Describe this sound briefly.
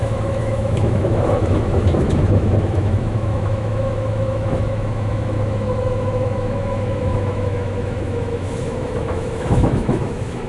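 Interior running sound of a 189-series EMU motor car at speed: the MT54 traction motors and gearing whine steadily over a low rumble, the pitch drifting slowly lower.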